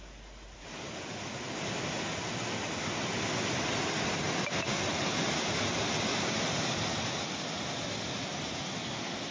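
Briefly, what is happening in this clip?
Musi River floodwater rushing in a white-water torrent.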